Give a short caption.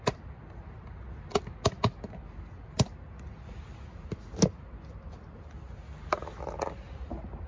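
Scattered sharp clicks and knocks, with short rustles, of a tin of canned tuna cat food being handled and its contents set out on a plastic lid on asphalt, over a low steady hum.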